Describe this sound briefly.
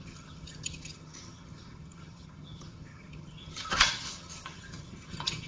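Scattered small clicks, taps and rustles of wires, tools and a perfboard being handled during soldering.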